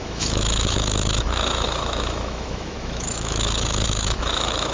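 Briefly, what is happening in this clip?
A tabby-and-white domestic cat purring steadily while dozing.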